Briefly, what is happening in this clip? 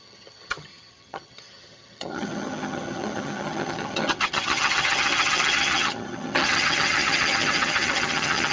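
A restored pillar drill (drill press) runs while a Forstner bit bores into a wooden board. Its motor holds a steady hum under the rasp of the cutting.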